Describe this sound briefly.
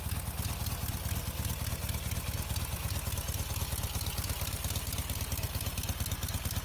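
1969 Ural motorcycle's air-cooled flat-twin engine idling steadily with an even, rhythmic exhaust beat.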